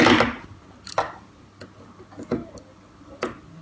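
Screwdriver working the small screws that hold a MIP toy robot's circuit boards to its plastic motor housing: a louder scraping knock at the start, then single sharp clicks of the tip on the screw heads and plastic, about one a second.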